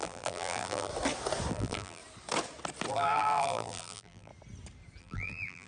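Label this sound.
skateboard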